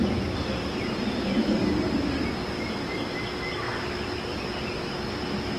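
Outdoor ambience: a steady high insect drone, like crickets, with a couple of soft low rustling swells about half a second and one and a half seconds in.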